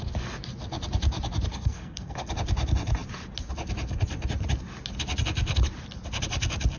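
A lottery scratch-off ticket being scratched: short scraping strokes in quick succession as the coating is rubbed off the play area.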